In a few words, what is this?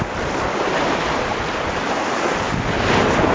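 ocean surf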